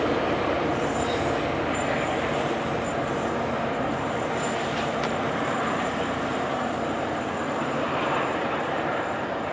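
NJ Transit commuter train pulling away along the rails, its running noise slowly fading, with a faint high wheel squeal near the start.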